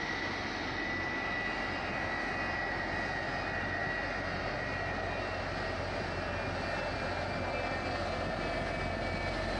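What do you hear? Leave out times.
Jet engine of a jet-powered school bus running with a steady roar and a steady high whine as the bus makes its rolling start.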